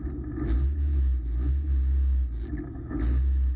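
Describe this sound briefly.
Race car engine pulling hard on a qualifying hot lap, heard from inside the cockpit.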